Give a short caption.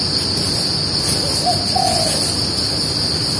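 Insects droning steadily in a high pitch in dry forest.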